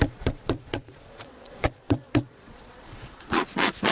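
A wooden hive feeder held over an open hive is knocked sharply about seven times, in two quick runs, to shake off the honeybees clinging to it, over the steady buzz of the bees. A brief rustling follows near the end.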